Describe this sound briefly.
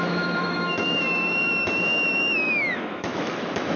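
Stadium fireworks and firecrackers going off: about half a dozen sharp bangs over the dense, steady noise of a packed crowd and burning pyrotechnics.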